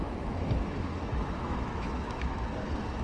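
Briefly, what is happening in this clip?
Wind rumbling on the microphone of a moving bicycle.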